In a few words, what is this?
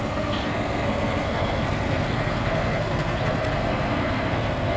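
steam train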